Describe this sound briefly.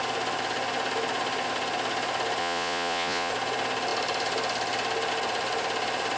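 Film projector running steadily, its mechanism clattering without a break.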